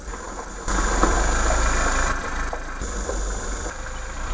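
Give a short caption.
Iseki TA375F tractor's diesel engine running as the tractor drives, heard through a car dashcam's microphone.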